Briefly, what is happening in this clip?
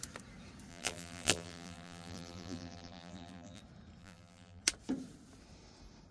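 Diagonal cutters snipping off zip-tie tails: about six sharp snips, roughly in pairs, over a low steady background rumble.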